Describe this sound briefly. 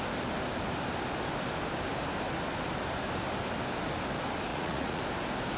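Many rapier looms running at once, their rapid weaving beats merging into a loud, steady din.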